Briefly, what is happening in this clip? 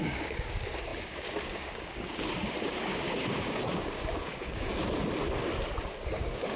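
Small waves washing and splashing against the rocks of a stony shoreline, swelling several times, with wind gusting over the microphone.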